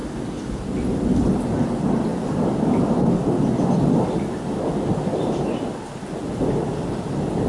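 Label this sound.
thunder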